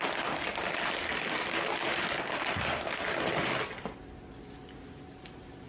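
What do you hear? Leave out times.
Plastic bag of shredded mozzarella crinkling and rustling as a hand digs into it and pulls out cheese.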